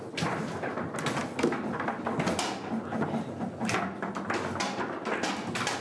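Foosball table in play: irregular sharp knocks as the ball is struck by the rod figures and bounces around the table.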